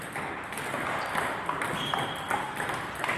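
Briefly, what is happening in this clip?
Table tennis balls clicking off paddles and tables in rallies on two tables, a quick run of sharp ticks. Some hits ring briefly with a short, high ping.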